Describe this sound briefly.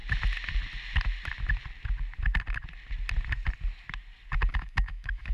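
Skis scraping and chattering over snow in a continuous irregular crackle, with wind rumbling on the microphone underneath.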